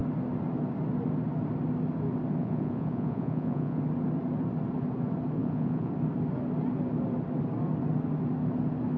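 Fire engine's engine running at a steady, even drone.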